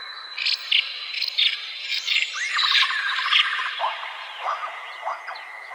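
Woodland ambience of several birds chirping and calling in short repeated phrases over steady high-pitched insect trilling; the trill drops to a lower steady pitch about two thirds of the way through.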